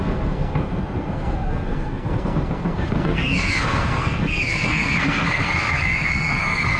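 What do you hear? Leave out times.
Onboard an electric go-kart at speed: a steady low rumble from the kart and track, with the tyres squealing in several bursts through the corners.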